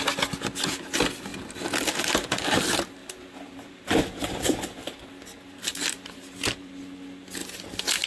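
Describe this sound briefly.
Trading card packs and cards handled at close range: plastic pack wrappers crinkling and tearing, with cards clicking and sliding against each other in irregular bursts.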